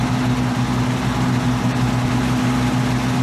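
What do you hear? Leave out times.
John Deere 1188 combine harvester cutting and threshing standing winter wheat: engine and machinery running at a steady, even pitch, with a regular low pulse beneath.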